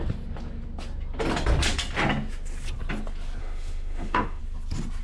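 Knocks and clunks of metal car parts being handled and set down, the loudest about one and a half seconds in, over a steady low hum.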